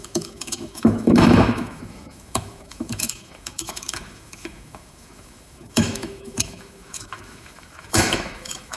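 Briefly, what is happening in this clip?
Snap ring pliers working a steel snap ring off a John Deere 60 PTO clutch pack: scattered small metallic clicks and taps.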